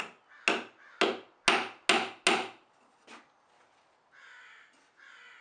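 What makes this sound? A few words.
hammer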